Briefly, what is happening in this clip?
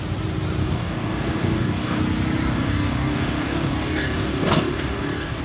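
A motor vehicle engine running in the background as a steady rumble.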